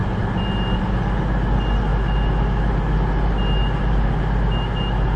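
CrossCountry Voyager diesel multiple unit standing at the platform with its underfloor diesel engines idling in a steady low hum. Over the hum come short high door-warning beeps, on and off, about six in all.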